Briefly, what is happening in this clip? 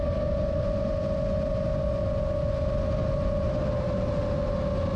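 FPV drone's brushless motors and propellers whining steadily in cruising flight. The pitch stays held and sinks slightly, over a low rumble of rushing air.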